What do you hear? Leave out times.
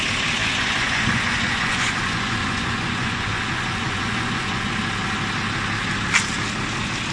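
Steady hum of an engine idling in the background.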